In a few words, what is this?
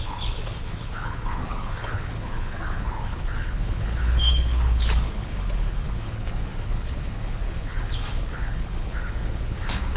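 birds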